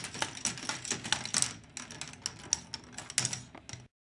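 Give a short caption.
K'nex ball machine running.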